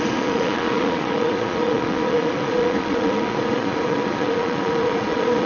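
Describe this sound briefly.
Standing British Rail Class 92 electric locomotive with its on-board equipment running: a steady electrical hum and whine with a slightly pulsing tone.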